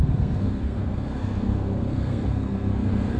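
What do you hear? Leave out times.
A deep, steady rumbling drone that swells a few times.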